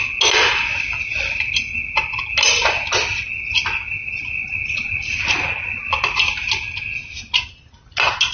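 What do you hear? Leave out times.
Scattered light clicks and small snaps of hand pliers working at the wiring and plastic cable ties on a carbon-fibre drone arm joint. A few clicks are louder than the rest.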